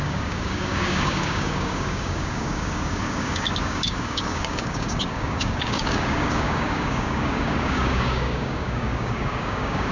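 Steady road traffic from passing cars. A few light metallic clicks come around three and a half to four and a half seconds in, as the bicycle's padlock and key are handled.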